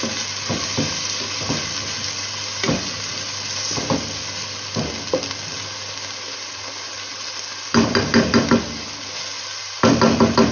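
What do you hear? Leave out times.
Diced tomatoes sizzling in hot oil with sautéed onion, garlic and ginger, stirred with a wooden spoon that scrapes and knocks against the nonstick pot.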